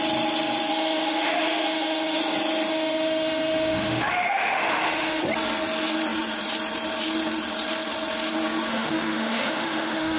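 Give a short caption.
Surface grinding machine running with a steady hum, its wheel refacing a toothed steel clutch plate under flowing coolant.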